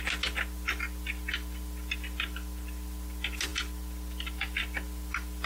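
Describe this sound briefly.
Typing on a computer keyboard.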